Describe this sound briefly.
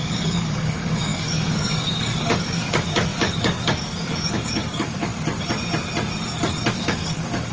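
Belt-driven abrasive grinding wheel running with a steady low hum while a forged steel pickaxe head is pressed against it, giving a continuous high grinding screech with rapid rattling.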